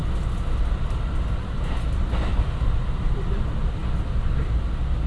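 Running noise of a JR West 223 series electric train heard from inside the passenger car: a steady low rumble with no distinct events.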